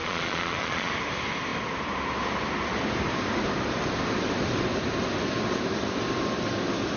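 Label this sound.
train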